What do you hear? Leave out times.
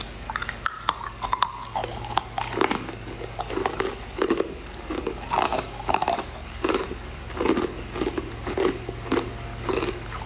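Ice being bitten and crunched between the teeth: sharp cracks as a cube is bitten.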